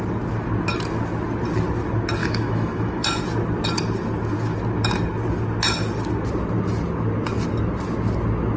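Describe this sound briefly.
A metal spoon clinking and scraping against a glass bowl while stirring salt into cut gooseberry pieces. The clicks come irregularly.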